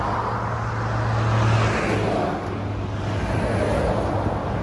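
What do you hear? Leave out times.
Road traffic passing close by, one vehicle after another swelling and fading.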